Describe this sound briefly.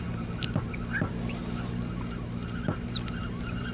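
Spinning reel cranked steadily during a lure retrieve: a faint steady whir, with scattered short clicks and ticks.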